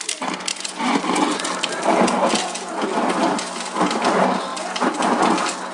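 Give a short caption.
Refrigerator door ice dispenser running.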